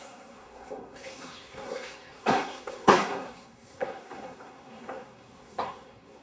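Dishes being washed by hand under a running tap, with a string of sharp clatters of dishes and pans knocking together; the two loudest come about two and a half seconds in.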